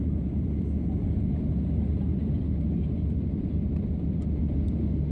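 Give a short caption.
Steady low rumble of an airliner's engines and airflow heard inside the passenger cabin during takeoff.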